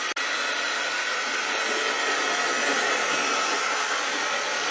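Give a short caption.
Rivarossi HO-scale model steam locomotive running on track: its small electric motor and gearing whir steadily, with the wheels rolling on the rails.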